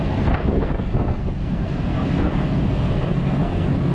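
Strong wind buffeting the microphone on the open deck of a moving boat, over a steady rush of water along the hull.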